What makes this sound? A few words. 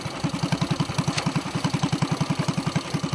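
boat engine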